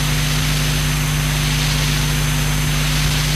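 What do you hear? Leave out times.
Steady tape hiss with a low electrical hum from a cassette recording's lead-in before the narration starts.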